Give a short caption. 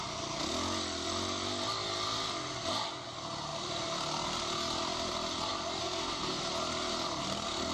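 Dirt bike engine running continuously along a trail, its revs rising and falling with the throttle.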